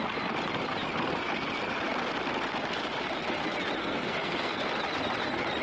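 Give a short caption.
Battery-powered ride-on toy tractor driving over gravel while towing a trailer loaded with a hay bale: its plastic wheels crunch and crackle on the stones, with a faint steady whine from the motor.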